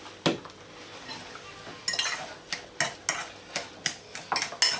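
A metal spoon stirring a thick mashed-broccoli mixture in a ceramic bowl, clinking and scraping against the bowl's side several times a second from about two seconds in. A single knock comes about half a second in.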